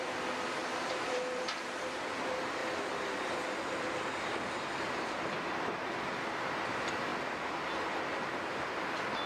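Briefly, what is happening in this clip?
Cat 390F large crawler excavator working.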